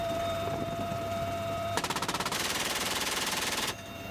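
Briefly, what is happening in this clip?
Helicopter door-mounted rotary-barrel minigun firing two continuous bursts.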